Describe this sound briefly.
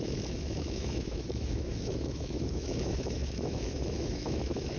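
Bicycle riding over a bumpy grassy dirt track: wind buffeting the handlebar-mounted microphone and the tyres rumbling over the rough ground.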